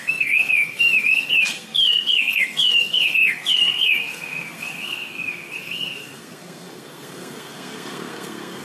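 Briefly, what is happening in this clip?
Chinese hwamei (Garrulax canorus) singing.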